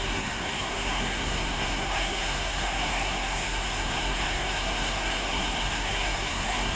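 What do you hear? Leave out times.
Aquatic weed-harvester boat running steadily, its engine humming low while its paddle wheels churn the water.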